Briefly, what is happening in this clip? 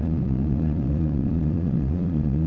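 Jet airliner's engines at takeoff power, heard inside the cabin over the wing: a loud, steady noise of engines and rushing air through liftoff and the initial climb.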